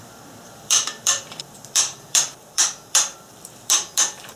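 Torque wrench clicking as cylinder head bolts are drawn down to 7.4 ft-lb in sequence: about eight sharp single clicks at uneven intervals, each marking the wrench's set torque reached.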